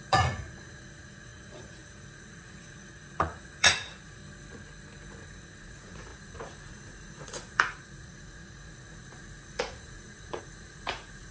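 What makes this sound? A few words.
gas stove igniter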